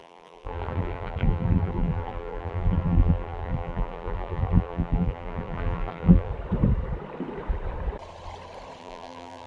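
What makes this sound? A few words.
stream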